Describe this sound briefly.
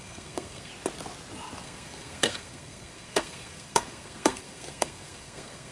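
Metal spoon knocking against a stainless steel pot while mixing hot mashed potato.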